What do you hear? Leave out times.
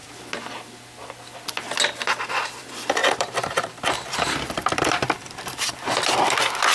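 A grey DB-9 connector on a mouse adapter cable being handled and pushed into a laptop's serial port: scattered plastic clicks, scrapes and rattles.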